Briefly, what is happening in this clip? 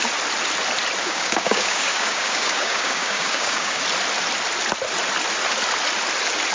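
Shallow rocky river rushing steadily over stones.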